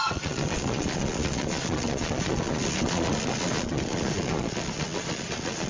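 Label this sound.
steam locomotive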